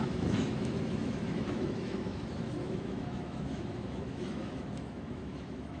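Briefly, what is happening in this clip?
Freight train's last cars, covered hoppers, rolling past: steel wheels rumble and click over the rail joints. The sound fades steadily as the train moves away.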